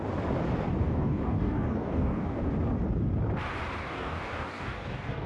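Wind rushing over the microphone and road noise from a moving vehicle, a steady loud rumble and rush. About three and a half seconds in, a brighter hiss of rushing air comes up for under two seconds.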